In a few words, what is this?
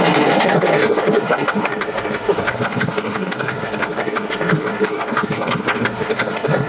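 sewing machine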